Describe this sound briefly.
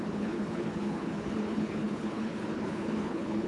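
New York City subway 7 express train standing at the platform with its doors open, giving off a steady hum with two held low tones.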